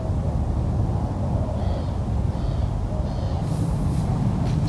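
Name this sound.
outdoor ambience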